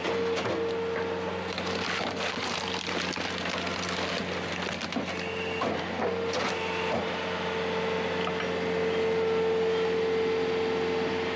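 Skid-steer firewood processor forcing a log through its splitting wedge: wood cracking and splintering as the pieces split off, over a steady hum from the John Deere track loader's engine and hydraulics.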